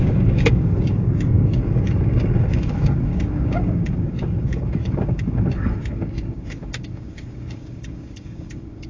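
Car's engine and road rumble heard from inside the cabin while driving slowly, with a turn-signal relay clicking steadily about three times a second. The rumble fades as the car slows near the end.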